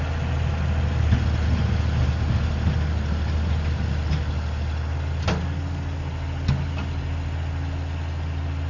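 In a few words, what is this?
tractor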